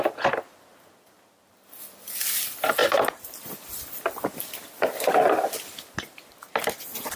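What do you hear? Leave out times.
Two bull moose sparring, their antlers clacking and grinding together in irregular bursts of hard knocks with short pauses between.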